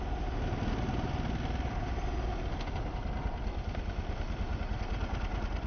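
Ducati motorcycle engine running steadily at low revs as the bike slows down, with wind rushing over the microphone.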